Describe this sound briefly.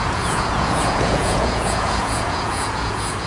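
Insects chirping in a steady, even pulse of high notes.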